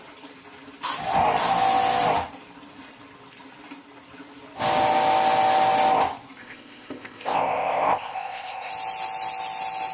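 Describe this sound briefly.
MHLD 358C 1800 W electric pressure washer running in several bursts: a steady motor whine under the hiss of the water jet striking a metal door and concrete floor. The motor starts and stops with the spray gun's trigger.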